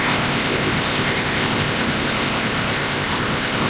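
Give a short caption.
Steady, even hiss of noise like rain. It swells somewhat.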